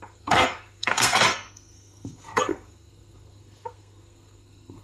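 Metal table knives clattering and clinking on a hard countertop: three sharp clatters in the first three seconds, then a faint tick.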